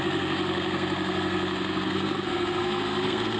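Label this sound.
diesel engine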